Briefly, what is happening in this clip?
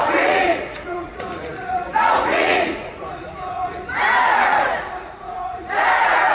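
A crowd of protesters shouting a chant in unison.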